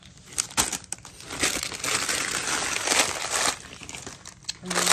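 Plastic bags and tissue-paper wrapping rustling as a mail-order parcel is unpacked by hand, in uneven handling noises for about three seconds before dying down.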